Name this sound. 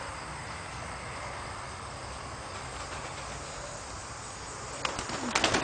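telephone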